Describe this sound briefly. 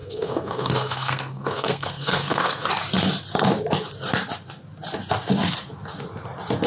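Coloured paper rustling and crinkling in short, irregular scrapes as a strip is folded by hand into an accordion and its creases pressed flat.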